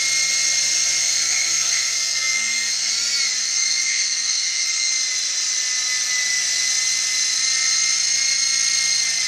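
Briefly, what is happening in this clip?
Silverlit Sky Eye toy RC helicopter flying, its small electric motors giving a steady high-pitched whine over a low hum, with small wobbles in pitch as it hovers and manoeuvres.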